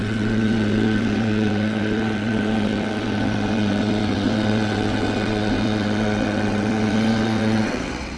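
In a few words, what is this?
engine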